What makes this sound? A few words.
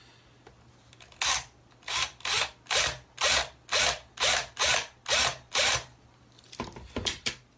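screwdriver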